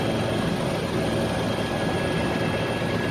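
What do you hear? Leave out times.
Helicopter in flight, heard from inside the cockpit: the steady drone of the engine and rotor, with a steady high-pitched whine over it.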